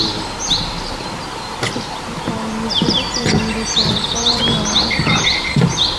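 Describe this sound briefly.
Japanese yellow bunting singing.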